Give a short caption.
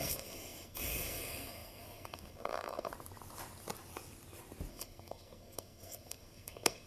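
Fingers handling and picking at a sealed cardboard product box, trying to open it: faint scattered taps and clicks.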